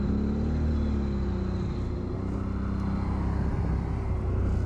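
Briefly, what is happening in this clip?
ATV engines running along a trail, their revs rising and falling as they ride.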